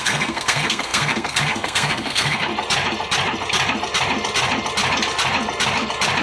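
Horizontal stationary diesel engine with twin flywheels, built by Modern Industries of Pakistan, running at a steady slow speed with an even beat of about three to four strokes a second.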